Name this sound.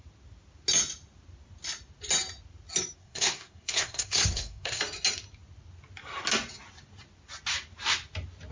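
hand tools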